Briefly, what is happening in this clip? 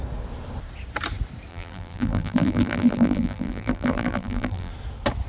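Wind rumbling on the microphone.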